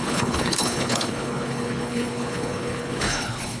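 Clicks from a hotel room's keycard door lock and handle about a second in, over a faint steady hum.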